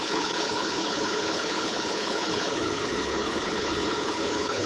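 Handheld hair dryer running steadily, blowing air out through a PVC elbow nozzle that holds a ping-pong ball aloft. Its low hum drops in pitch about three seconds in and rises back near the end.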